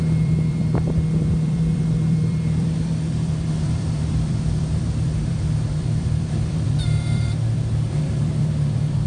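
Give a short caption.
Steady cabin drone of the Cessna 340's twin turbocharged six-cylinder piston engines and propellers on landing approach, a loud low hum.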